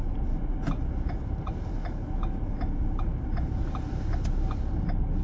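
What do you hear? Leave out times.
Car engine and tyres running slowly over snow, heard from inside the cabin.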